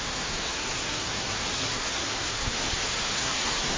This short clip starts before the rain arrives. The wind in the trees and a near constant rumble of thunder can be heard. Then there is a jet like sounding roar that kicks up just before the rain starts. Then heavy rain begins and you can hear me moving the microphone out of the rain which is blowing in. Eventually the rain blows into the garage from which I was recording too much and I stop the recording.
Minnesota, United States, 27 August 2022, ~19:00